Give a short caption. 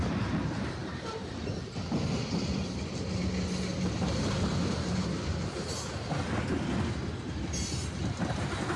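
Freight train cars rolling past at close range: steel wheels running on the rails in a loud, steady rumble.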